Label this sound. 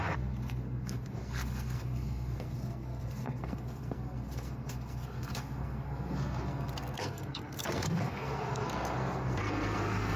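screwdriver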